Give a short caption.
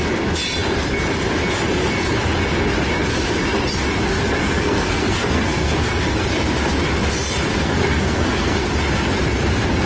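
Loaded freight wagons of a Belarusian Railways freight train rolling past close by: a steady loud rumble of wheels on rail, with irregular sharp clacks from the wheels crossing rail joints and a thin steady high tone throughout.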